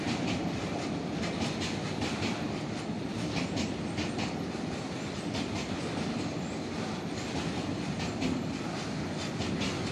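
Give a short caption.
Steel wheels of a long freight train of bogie tank wagons rolling past close by: a steady rumble with a continuous clickety-clack of wheels over the rail joints.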